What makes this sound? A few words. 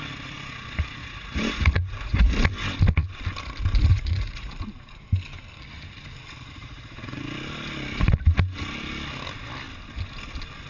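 motorcycle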